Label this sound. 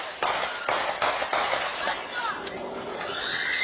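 gunshots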